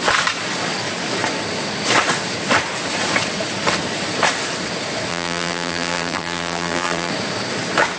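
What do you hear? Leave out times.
A steady high insect drone runs under a series of sharp knocks.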